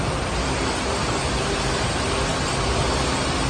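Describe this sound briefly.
Metro station escalator running, a steady mechanical hum over a low rumble.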